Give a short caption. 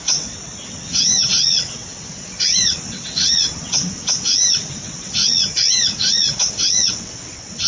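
Small birds chirping: short, repeated calls in quick runs of several notes with brief pauses between runs, over a steady high-pitched hiss.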